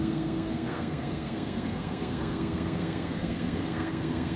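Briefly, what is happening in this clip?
Automatic spray-painting machine running: a steady machine hum under the hiss of pneumatic spray guns.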